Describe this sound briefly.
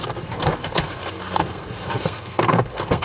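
Scattered small clicks and rattles from a stopped Toyota car.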